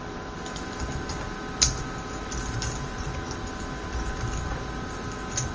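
Typing on a computer keyboard: a scattered run of irregular keystrokes.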